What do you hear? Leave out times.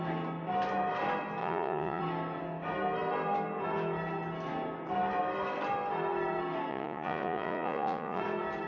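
Church bells rung in changes: a steady stream of strokes falling in repeating descending runs.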